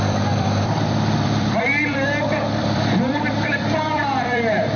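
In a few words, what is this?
tractor engine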